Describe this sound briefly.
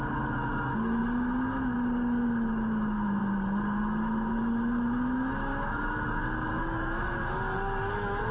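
A restrictor-class dirt track sprint car's engine heard from inside the cockpit.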